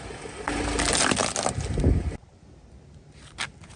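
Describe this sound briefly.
Plastic toy tractor cracking and snapping as a car tyre rolls over it on asphalt: dense crackling in three loud spells.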